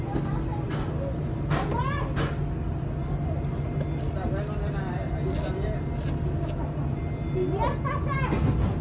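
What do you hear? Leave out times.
Indistinct voices talking in the background over a steady low machine hum.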